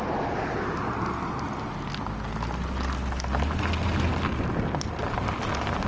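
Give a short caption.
Outdoor city street noise: traffic and people's voices mixed together.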